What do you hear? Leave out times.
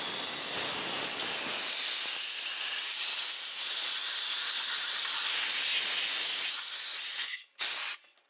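Compressed-air blowgun hissing as it blasts air through the jets of a dishwasher's lower spray arm, clearing out clogged gunk and paper.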